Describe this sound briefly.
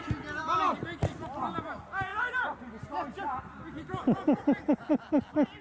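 Players and spectators shouting on a football pitch.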